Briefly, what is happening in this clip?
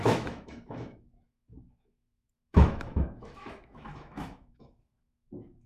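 Several sudden household knocks and thumps with short gaps between them.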